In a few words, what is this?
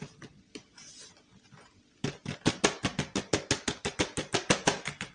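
toy box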